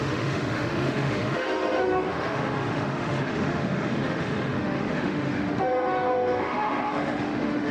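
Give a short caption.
Santa Fe freight train rolling past: steady wheel-on-rail clatter under the drone of its diesel locomotives.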